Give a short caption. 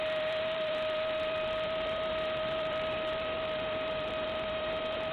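Electric motor and fan of a foam RC F-18 jet running on a 4S LiPo pack, heard from a camera on board in flight.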